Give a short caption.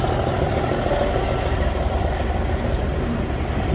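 Class 37 diesel-electric locomotive working hard as it draws a passenger train past.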